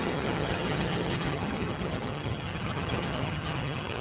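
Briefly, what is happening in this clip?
Road traffic noise heard from a moving vehicle: a steady engine drone and tyre rumble.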